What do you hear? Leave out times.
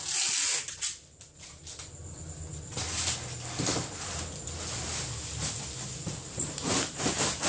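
Irregular rustling and scraping in bursts during the first two-thirds, the kind of noise made by handling plastic packing, over a steady low hum and a thin high whine.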